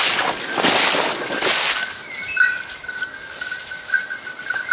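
Dry oak leaves crunching underfoot in three bursts during the first two seconds. After that, the bell on a hunting dog jingles steadily and faintly through the brush.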